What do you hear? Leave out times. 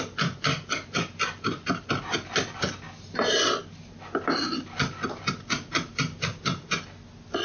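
Chef's knife rapidly chopping red chilli on a wooden chopping board.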